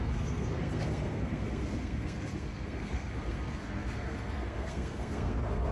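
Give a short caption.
Outdoor city ambience.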